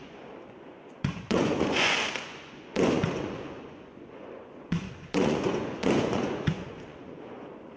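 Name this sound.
fireworks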